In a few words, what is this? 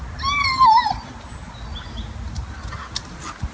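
dog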